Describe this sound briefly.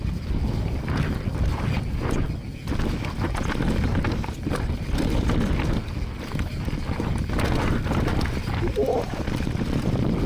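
Mountain bike descending a rough dirt trail at speed: tyres on dirt and roots, with the bike rattling and knocking over bumps, irregularly and continuously, over a low rumble of wind on the microphone.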